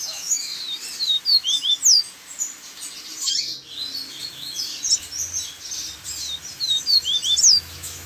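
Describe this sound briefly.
A chorus of double-collared seedeaters (coleiros) singing together, a dense overlap of quick high chirps and trills, over the steady rush of a waterfall.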